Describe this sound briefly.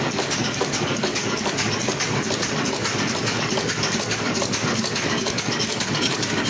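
Old Ruston Hornsby-pattern desi diesel engine running steadily, a loud, dense mechanical clatter that does not let up.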